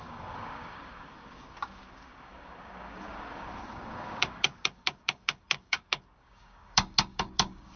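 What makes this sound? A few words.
ratchet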